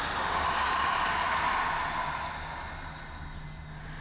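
A long breath let out through the mouth, a breathy hiss that swells over the first second and fades away over about three seconds: the release of a deep breath in breathwork.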